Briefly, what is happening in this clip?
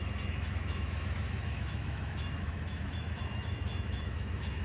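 Freight train rolling past at close range: a steady low rumble of its cars on the rails.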